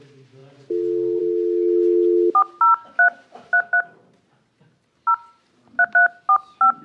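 Telephone on speaker: a steady dial tone for about a second and a half, then about ten short touch-tone keypress beeps in quick clusters as a number is dialled to call a councillor into the meeting.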